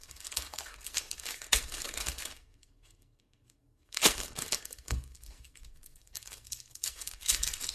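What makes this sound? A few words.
card pack wrapper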